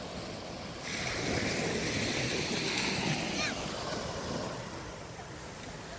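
Small waves breaking and washing up onto a sandy beach. The surf grows louder about a second in, then eases off toward the end.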